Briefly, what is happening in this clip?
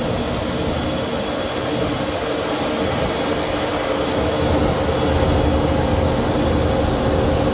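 Cockpit noise of a KC-135R Stratotanker: a steady drone of its CFM56 (F108) turbofan engines mixed with air rush. A steady mid-pitched hum sits over a low rumble.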